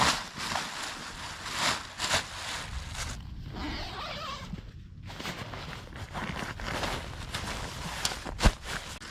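Irregular rustling and zipper-like swishes of tent gear being handled, with a sharp click about eight and a half seconds in.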